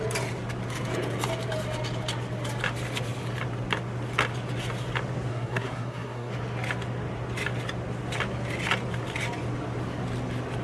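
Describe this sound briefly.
Mini clothespins being unclipped from a folded paper clover and the stiff paper handled, giving scattered small clicks and rustles over a steady low hum.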